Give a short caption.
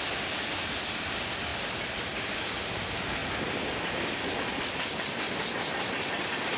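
Loaded freight cars of a passing freight train rolling by close at speed: lumber flatcars, gondolas, tank cars and covered hoppers, their steel wheels running over the rails in a loud, steady rumble.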